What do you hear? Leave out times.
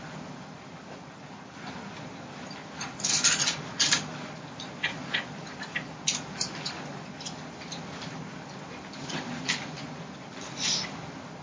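Classroom room noise while students work quietly: scattered small clicks, taps and brief rustles over a low steady hum.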